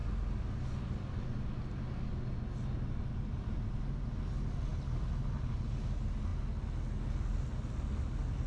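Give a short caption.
Truck's diesel engine running with a steady low hum, heard from inside the cab together with road noise.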